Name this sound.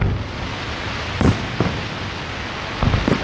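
fireworks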